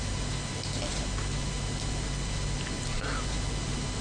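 A few faint computer mouse clicks, two close together about a second in and single ones near two and three seconds, over a steady low electrical hum.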